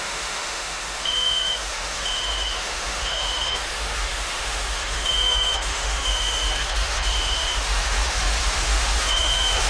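Smoke or fire alarm sounding in the three-beep evacuation pattern: three high beeps about a second apart, then a longer pause, repeating. Under it runs a steady hiss that slowly grows louder, with a low hum.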